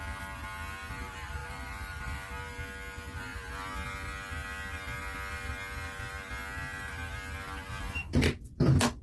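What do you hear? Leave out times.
Electric beard clippers running with a steady motor hum.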